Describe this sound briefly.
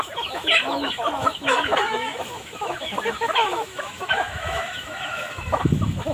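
A flock of chickens clucking and calling.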